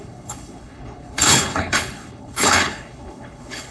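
Two short clanks of kitchenware on the counter, about one and a half seconds in and again about a second later, as a stainless-steel mixing bowl is set down and handled, with a few lighter ticks between.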